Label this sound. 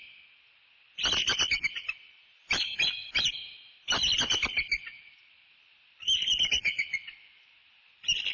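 bald eagle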